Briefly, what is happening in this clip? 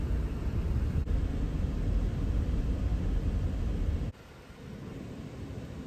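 A car driving, with heavy low rumble from the road and wind on the microphone.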